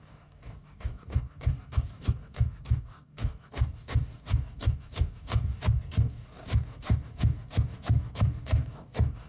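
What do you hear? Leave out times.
Chef's knife chopping fresh green herbs on a plastic cutting board.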